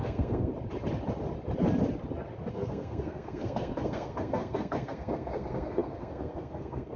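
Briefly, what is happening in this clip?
A passenger train in motion, heard from its open coach doorway: steady rolling noise of wheels on the rails with wind rush and irregular clacks.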